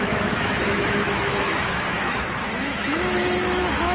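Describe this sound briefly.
Steady noise of road traffic at a roadside junction, with faint voices in the background.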